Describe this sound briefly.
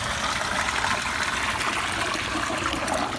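Water pouring steadily out of a PVC pipe and splashing into a koi pond.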